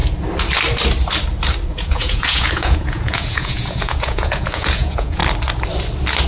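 Plastic packet of seasoning powder crinkling in quick, irregular crackles as powder is poured from it into a clay mortar.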